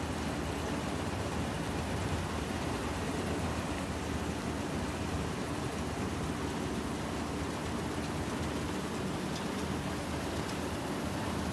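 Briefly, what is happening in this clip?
Vishal combine harvester running steadily: an even engine drone under a loud, wide mechanical rush that holds without a break.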